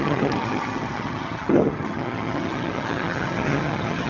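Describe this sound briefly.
T-55 tank's V12 diesel engine running as the tracked vehicle drives along a sandy track, a steady rumble with wind on the microphone.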